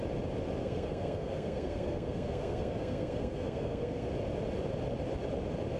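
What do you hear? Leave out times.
Ultralight weight-shift trike in flight: the steady drone of its engine and pusher propeller, mixed with wind rushing over the microphone.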